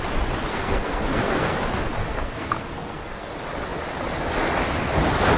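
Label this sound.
surf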